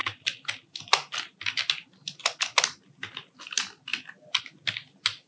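Computer keyboard being typed on: quick, irregular key clicks, several a second, faint.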